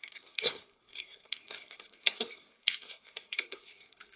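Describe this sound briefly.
Snap-off utility knife blade shaving thin flakes off a dry bar of soap.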